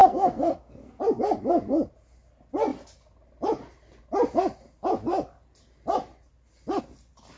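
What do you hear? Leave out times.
Posavski gonič cross hound barking on wild boar, giving tongue at game.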